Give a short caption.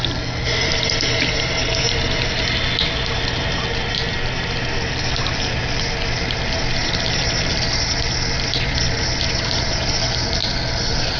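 Tap water running in a thin stream into a bathroom sink, a steady hiss with scattered small drips and splashes.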